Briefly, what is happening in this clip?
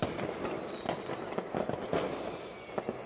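Fireworks going off all over a town: a dense run of sharp bangs and crackles.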